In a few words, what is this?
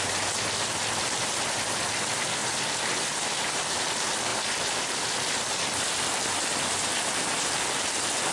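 rain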